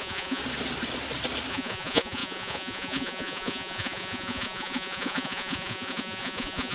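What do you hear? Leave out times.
Steady sound of running water with no break.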